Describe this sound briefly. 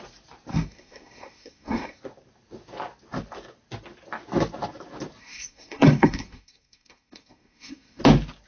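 Heavy 20 lb sledgehammer striking rock.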